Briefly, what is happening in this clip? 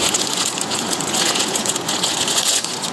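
Soft white packing wrap crinkling and rustling as it is unwrapped by hand, a dense continuous crackle close to the microphone.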